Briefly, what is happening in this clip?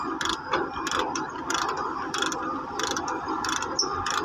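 Hand ratchet wrench clicking in a steady run as the mounting bolts of a crane's boom base pin lock cylinder are loosened.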